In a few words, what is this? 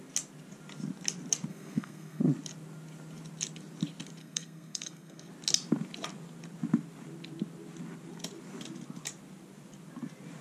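electric screwdriver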